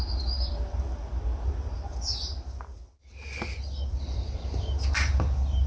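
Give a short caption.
Small brass petrol-lamp parts clicking and clinking against each other and a plastic tub as they are handled and set into brass cleaner.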